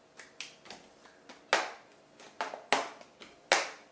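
About nine sharp taps at uneven intervals, the loudest three coming just under two seconds in, about three seconds in and near the end, over a faint steady hum.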